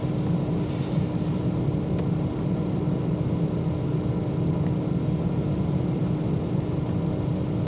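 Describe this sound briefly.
A steady low rumble with a faint constant hum under it, broken by a few faint brief higher sounds.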